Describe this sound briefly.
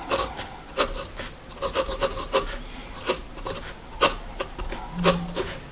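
Medium steel nib of a Lamy Al-Star fountain pen scratching across notepad paper as a word is handwritten: a quick, irregular run of short, faint pen strokes.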